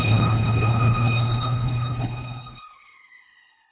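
A siren-like tone holding one steady pitch, then sliding down in pitch and fading away. A low steady rumble under it cuts off suddenly shortly before the end of the glide.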